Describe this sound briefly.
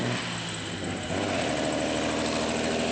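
Vintage racing cars driving past one after another under power, their engines running hard.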